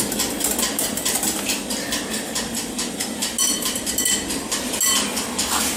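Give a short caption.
Wire balloon whisk beating a liquid custard mixture in a glass bowl: faint, quick light clicks of the wires against the glass.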